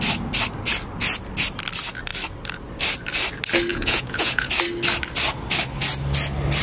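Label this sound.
spray can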